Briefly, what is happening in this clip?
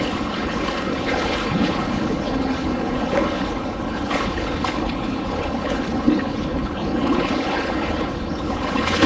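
Water in a polar bear pool, running and splashing, over a steady hum.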